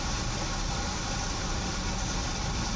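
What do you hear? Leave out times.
Steady car engine and tyre noise on a rain-wet road, heard from inside the car's cabin in slow traffic.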